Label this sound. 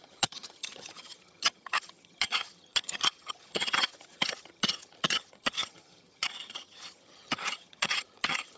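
metal detector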